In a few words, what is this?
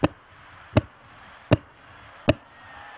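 microphone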